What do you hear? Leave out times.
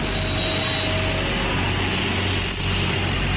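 Emergency vehicle sirens wailing in long rising and falling sweeps, several overlapping at once, with short bursts of a fast warbling yelp in between, over the steady low rumble of passing truck engines.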